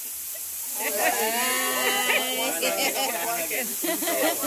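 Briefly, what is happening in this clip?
Steady rush of a waterfall cascading into a river gorge, heard under people talking and laughing close by.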